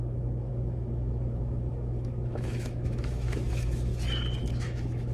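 Steady low room hum, then from about halfway through a run of soft rustles and light clicks as a hardcover picture book is handled and its pages turned.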